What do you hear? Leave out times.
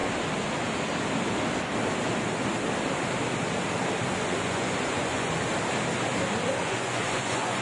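Muddy floodwater rushing and churning through a flooded passage: a loud, steady rush of water that does not let up.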